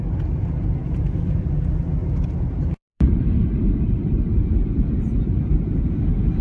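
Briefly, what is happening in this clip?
Loud, steady low rumble of a jet airliner's engines heard inside the cabin from a window seat over the wing.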